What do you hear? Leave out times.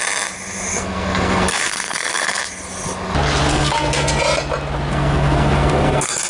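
Repeated bursts of MIG welding on the thin steel shell of a refrigerant cylinder, each starting and stopping suddenly, several over a steady hum.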